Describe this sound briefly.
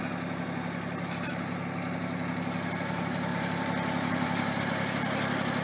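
Compact tractor engine running steadily while pulling a pipe-burying subsoiler through turf.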